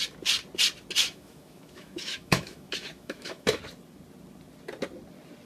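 A cardboard coin-bank box being pawed and shoved along a textured floor mat by a cat: about six quick rasping scrapes, then several sharp knocks as the box bumps and tips, and two fainter knocks near the end.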